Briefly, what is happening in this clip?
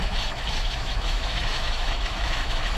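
Steady road noise from a car driving down a mountain road: tyre and wind rush over a low engine hum, with no letup.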